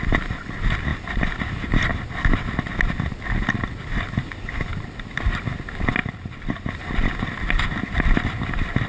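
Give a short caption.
Gusty wind buffeting the microphone.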